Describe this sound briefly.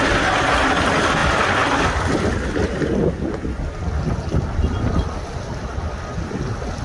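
Several outboard motors on a large speedboat run at low speed as the boat pulls away from the dock, with the propellers stirring the water.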